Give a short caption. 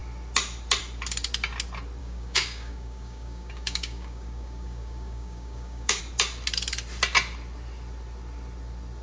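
Ratchet-head torque wrench being worked on crankshaft main cap bolts.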